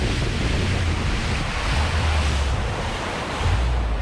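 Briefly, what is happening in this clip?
Mercury 115 Pro XS outboard running at planing speed with a steady drone, under heavy wind buffeting on the microphone and the rush of water.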